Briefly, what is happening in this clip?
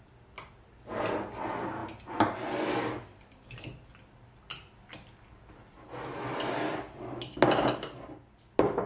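A wooden stick working down through roasted green pepper pieces inside a glass mason jar, releasing trapped air before canning: several scraping, squelching bursts with sharp clicks of the stick or jar against glass between them.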